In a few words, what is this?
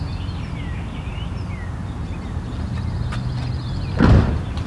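truck door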